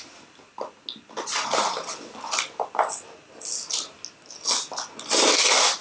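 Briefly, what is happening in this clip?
Small cardboard box being opened by hand.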